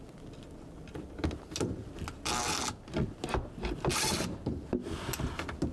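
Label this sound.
cordless drill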